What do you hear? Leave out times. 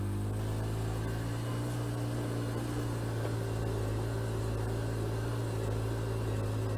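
Polaris RZR S side-by-side engine driving on a road, picked up by a microphone on the hood.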